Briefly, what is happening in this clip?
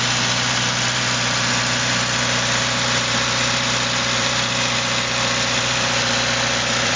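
Subaru Impreza's FB20 2.0-litre flat-four engine, fitted with an Injen cold air intake, being started.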